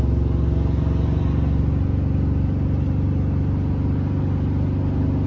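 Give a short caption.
Steady engine drone and road noise inside a truck's cab while cruising at highway speed.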